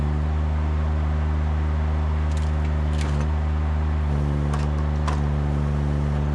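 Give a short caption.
Engine of a Kranman Bison 11 000 forwarder running at a steady speed, powering the crane and its Jobo ST35 harvester head as they reach out to a tree. Scattered sharp clicks sound over it.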